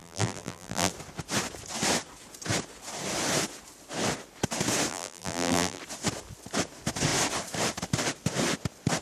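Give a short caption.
Footsteps crunching through snow, a steady run of steps walking downhill.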